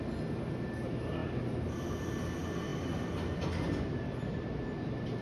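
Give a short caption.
Nankai 6300-series electric commuter train standing at the platform with its onboard equipment running: a steady low rumble under a thin, steady high whine.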